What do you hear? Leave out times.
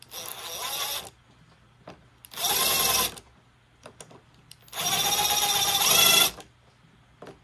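Electric drill with a step drill bit boring a hole through a car's painted trunk lid in about a dozen short bursts of trigger.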